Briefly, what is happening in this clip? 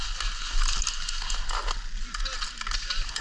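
Rapid mechanical ratcheting clicks from an airsoft magazine being handled. The clicking comes in two spells.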